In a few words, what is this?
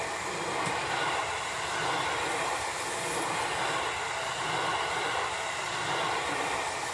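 train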